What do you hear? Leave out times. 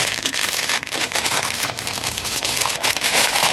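Thin plastic bag crinkling and rustling as it is handled.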